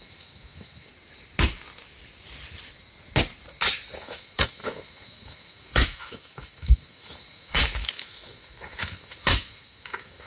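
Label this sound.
wood chopping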